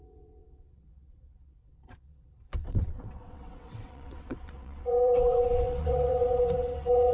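2023 Honda Pilot's V6 engine on a cold start: quiet for a few seconds, then cranking and catching about two and a half seconds in, after which it idles with a low steady rumble. From about four and a half seconds in, a two-note warning chime repeats about once a second over the idle, matching the door-open warning on the dash.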